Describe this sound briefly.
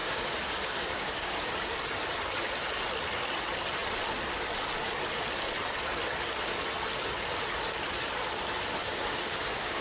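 Steady rushing water of a waterfall.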